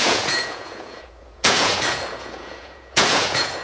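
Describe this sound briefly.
Sharps Bros.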